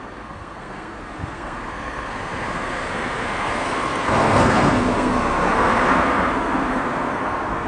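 A car driving past, its tyre and engine noise swelling to a peak about halfway through and then slowly fading.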